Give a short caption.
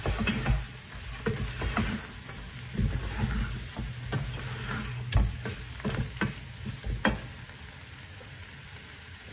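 Meat and onions sizzling in oil in a stainless steel pressure-cooker pot, with a wooden spoon stirring and scraping against the pot.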